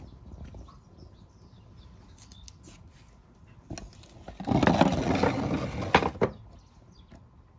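A loud rustling scuffle lasting nearly two seconds, starting about four and a half seconds in, from a cat going after a shrew among wooden stool legs on a stone floor. Small ticks and clicks come before and after it.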